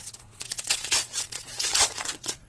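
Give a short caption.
Hands opening a 2019 Topps Tier One baseball card box and its wrapping: crinkling and tearing of wrap and cardboard.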